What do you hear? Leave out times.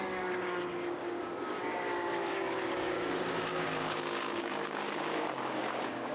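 GT3 race car engines at racing speed, rising and falling in pitch through gear changes as the cars pass one after another.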